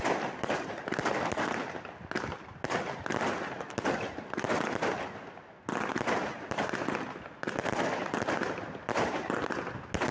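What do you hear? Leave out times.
Aerial firework shells bursting overhead.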